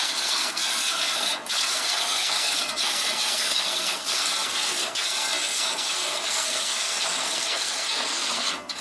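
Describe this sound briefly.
Winch pulling a pickup truck up onto a steel flatbed trailer by chain.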